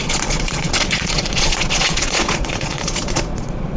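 Foil trading-card pack wrapper crinkling as it is handled and opened by hand: a dense crackle for about three and a half seconds that then dies away.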